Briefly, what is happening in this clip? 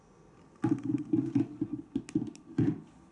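Handling clatter of the Braun JB 3060 blender's glass jug being set on its base and the plastic lid fitted.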